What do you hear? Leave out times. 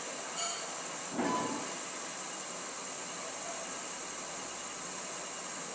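Metal lathe turning a steel shaft, the tool cutting under flood coolant.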